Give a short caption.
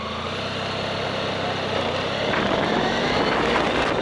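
A motorcycle engine rises in pitch as it pulls away.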